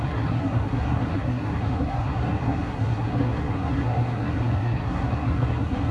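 Steady low background rumble with a hiss over it, unchanging throughout, with no distinct knocks or clicks.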